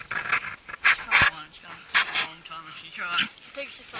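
A dog breathing hard and sniffing with its head down a rabbit burrow, in short noisy bursts about a second apart.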